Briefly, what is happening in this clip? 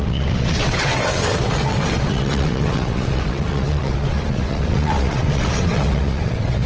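Freight cars of a long train rolling across a steel railroad bridge.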